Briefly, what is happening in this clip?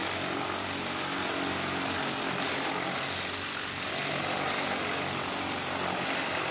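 A pressure washer runs steadily: a motor drone under the loud hiss of high-pressure water spraying from an undercarriage cleaner's spray bar against the minivan's underside and the pavement.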